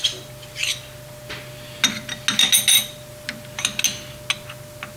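Metal clinks and clicks from handling a flat metal parallel bar against the jaws of a lathe's four-jaw chuck and the machined ductile-iron nut: scattered light taps, a quick run of several clinks about halfway through, and one sharp clink shortly after.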